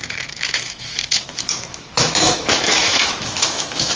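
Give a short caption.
Scissors snipping through two layers of thin pattern paper, a string of faint cuts along a curve.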